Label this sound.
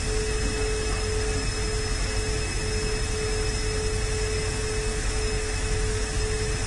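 tone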